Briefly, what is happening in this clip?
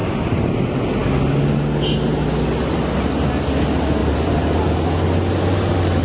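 Traffic on a busy city avenue: a steady wash of road noise.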